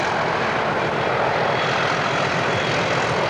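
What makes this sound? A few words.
diesel locomotive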